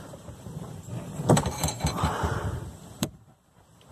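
RV jackknife sofa's metal frame being pulled out into a bed: a clunk about one and a half seconds in, then about a second of metallic rattling and scraping, and a final click a little after three seconds.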